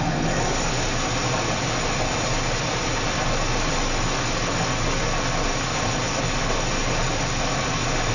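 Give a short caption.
Water rushing into an LG AiDD direct-drive front-loading washing machine through its inlet valve.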